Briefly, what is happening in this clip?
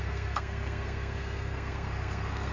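12-valve Cummins inline-six diesel with its clutch safety switch spliced out, starting.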